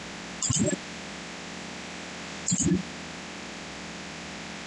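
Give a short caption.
Computer mouse clicking.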